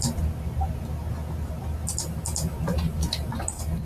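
A few faint clicks of a computer mouse in small groups while structures are drawn in chemistry drawing software, over a low steady room hum.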